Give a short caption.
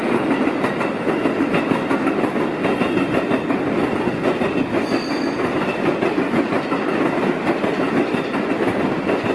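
KiHa 85 series diesel multiple unit pulling out of the station.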